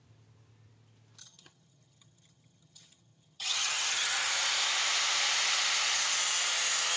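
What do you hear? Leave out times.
A power tool cutting through the plastic frame of a Mitsubishi Strada front grille.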